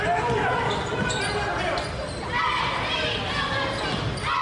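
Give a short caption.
A basketball being dribbled on a hardwood gym floor, with short bounces and knocks over constant crowd chatter from the stands, all echoing in the large gym.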